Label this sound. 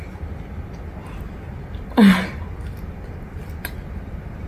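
human voice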